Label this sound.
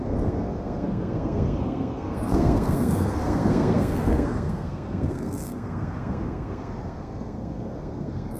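wind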